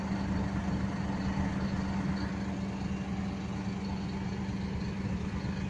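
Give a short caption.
Volvo FM 440 truck's D13 inline-six diesel engine running at a steady, unchanging speed with the accelerator pedal floored and the PTO engaged. The engine is held at about 1000 rpm by the programmed PTO engine speed limit, so it does not rev up.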